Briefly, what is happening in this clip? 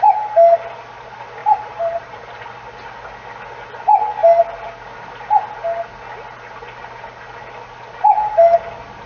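Seiko FS510B wall clock's hourly bird chime.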